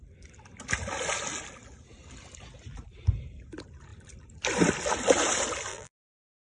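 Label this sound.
fish splash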